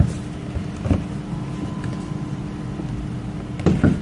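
A few scattered plastic clicks and knocks from handling a folding selfie lamp while trying to push it open, over a steady low hum. The lamp stays stuck shut.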